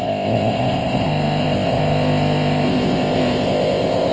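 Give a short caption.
Two-stroke backpack leaf blower running steadily at full throttle.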